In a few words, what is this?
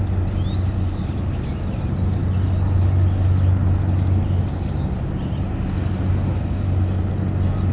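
drone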